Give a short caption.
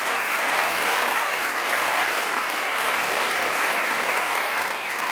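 A large audience applauding: dense, steady clapping throughout.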